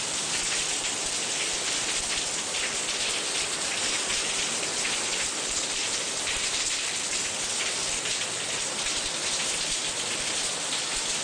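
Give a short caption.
Heavy rain shower pouring steadily onto a tiled terrace and roofs, a dense, even hiss of falling water.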